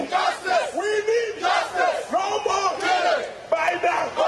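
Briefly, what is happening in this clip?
A large crowd of marchers shouting together, many voices at once, loud and without a break.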